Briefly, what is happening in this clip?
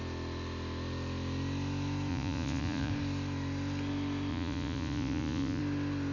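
ATV engine running steadily under load as it climbs a snow-covered slope.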